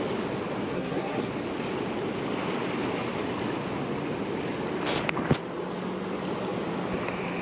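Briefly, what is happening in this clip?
Steady rushing of the turbulent water churning below a dam.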